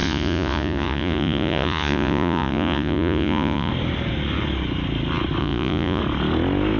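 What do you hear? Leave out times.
Husqvarna FC 250 four-stroke single-cylinder motocross bike being ridden hard, the engine revving up and down over and over as the throttle is opened and closed through shifts. The pitch drops off sharply several times before climbing again.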